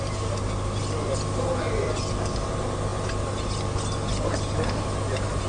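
Low steady background hum with a few faint, light clicks of steel sheep-shear blades being handled and set by hand.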